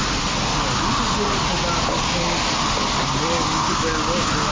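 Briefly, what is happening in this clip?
Steady hiss of running rinse water, with a squeegee swishing foamy water across a wet wool rug.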